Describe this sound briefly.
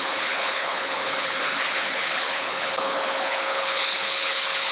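Pet grooming blower running steadily through its hose nozzle, drying a cat's wet fur: a constant rush of air with a steady motor whine.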